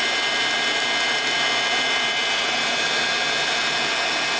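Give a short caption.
1,500-watt, 500 °C Mastercraft heat gun blowing steadily, its fan motor running with a constant high whine over the rush of hot air.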